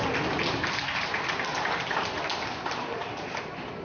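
Audience applause after an ensemble's piece ends: dense, steady clapping with a few voices calling out at the start, easing off slightly toward the end.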